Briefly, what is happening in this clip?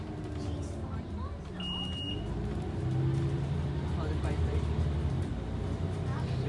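Scania OmniCity bus's diesel engine heard from inside the cabin.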